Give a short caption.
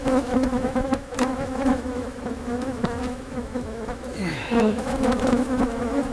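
Honeybees buzzing in a dense, steady hum around an opened hive as frames covered in bees are lifted out, with a few light knocks.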